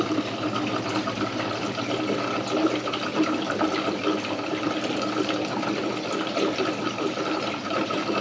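Diesel fuel pouring in a steady stream from a tipped plastic jerry can's spout into another jerry can, as fuel is decanted between cans.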